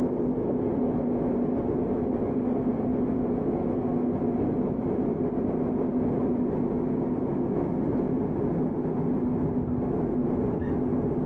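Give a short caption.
Inside a JR Hokkaido 731 series electric train's motor car (MoHa 731-114, Hitachi IGBT VVVF drive) running between stations: a steady rumble of wheels on rail with a steady hum under it.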